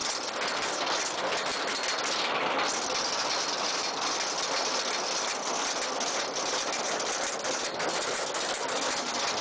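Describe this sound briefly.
Roller coaster train climbing the lift hill, with a steady mechanical rumble from the lift and the cars.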